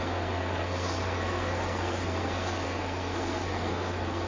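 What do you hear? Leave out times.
Diesel switching locomotive running with a steady low drone.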